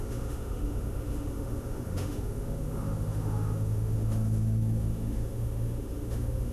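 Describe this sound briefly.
A steady low background hum.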